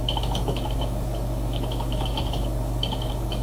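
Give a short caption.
Computer keyboard typing: rapid key clicks in four bursts with short pauses between them, over a steady low electrical hum.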